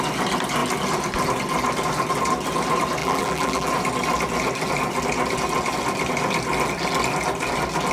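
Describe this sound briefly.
Nitinol memory-spring heat engine running steadily on hot and cold water: its pulleys whir and the looped spring splashes and sprays water as it turns, a continuous fast fluttering whir with splashing.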